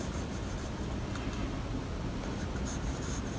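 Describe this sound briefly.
Pencil scratching faintly on drawing paper in runs of quick, short sketching strokes, with brief pauses between runs.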